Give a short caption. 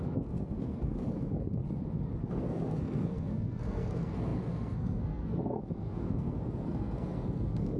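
Steady wind rushing over the microphone while skating fast, mixed with the low rumble of inline skate wheels rolling on asphalt.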